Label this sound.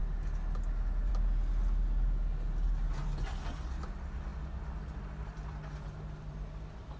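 engine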